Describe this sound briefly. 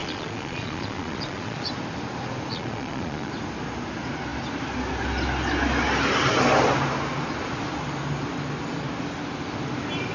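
City street traffic: cars and motorcycles driving past with a steady engine hum and tyre noise.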